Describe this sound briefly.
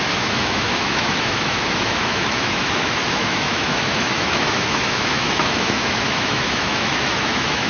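Rain falling steadily, an even hiss with a few sharp ticks of single drops here and there.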